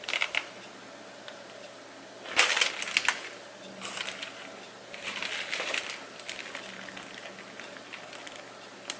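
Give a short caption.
Plastic piping bag crinkling and rustling in short bursts as it is squeezed to pipe meringue, with a few light clicks.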